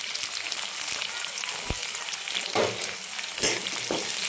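Garlic, green chillies and curry leaves sizzling in hot oil in a metal kadhai, a steady crackle. In the second half chopped onion goes in and a spatula scrapes and stirs against the pan a few times, each stroke louder than the sizzle.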